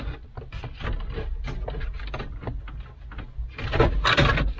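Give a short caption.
Hands working a board out of a car's dashboard: plastic and wood parts rubbing, scraping and knocking, with irregular clicks and clunks.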